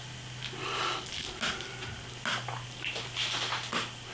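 A fork stirring soaked instant noodles in a paper noodle pot: a faint wet squelching with a few sharp clicks as the fork knocks the pot.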